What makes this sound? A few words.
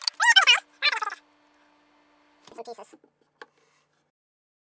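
clamps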